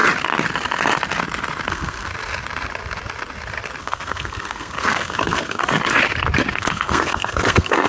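Ice skate blades scraping and crunching on frozen lake ice with each stride, easing to a quieter glide in the middle, then a quicker run of strokes in the last few seconds.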